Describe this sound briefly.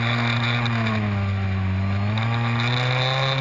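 Propeller drone of a Multiplex Xeno RC airplane's electric motor, heard through a camera mounted on the airframe in flight.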